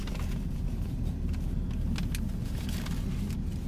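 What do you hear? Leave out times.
Large paper sheets rustling and crackling as they are handled, in short sharp crackles over the steady low rumble of a car's cabin.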